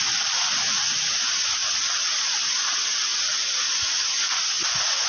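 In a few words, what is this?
waterfall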